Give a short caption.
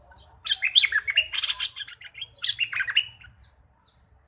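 Stripe-throated bulbuls singing.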